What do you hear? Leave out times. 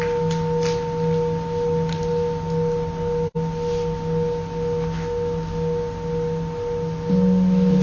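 Tibetan singing bowls ringing.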